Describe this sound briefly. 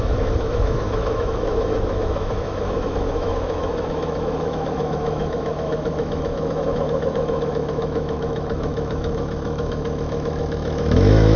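The 1978 Puch Sport MK II moped's 50cc two-stroke engine, heard from the rider's seat.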